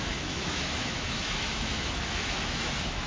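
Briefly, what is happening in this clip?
Water from a Space Printer water clock falling in timed curtains of droplets and splashing into its basin: a steady rushing hiss.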